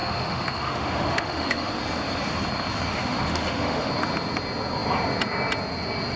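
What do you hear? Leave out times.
Jet noise of an Ilyushin Il-76T's four Soloviev D-30KP turbofan engines as the aircraft passes low overhead on landing approach.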